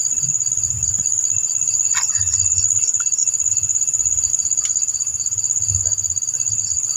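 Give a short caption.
Crickets trilling steadily, a high continuous trill that carries on throughout.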